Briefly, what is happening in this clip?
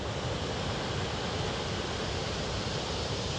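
Fast-flowing River Ribble rushing over rocky rapids.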